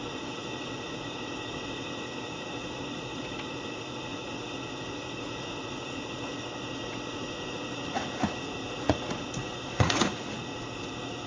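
Steady hiss and hum, with a few short clicks and rustles from bare power-lead wires being handled and twisted together about eight to nine seconds in, and a louder brief cluster of clicks just before eleven seconds.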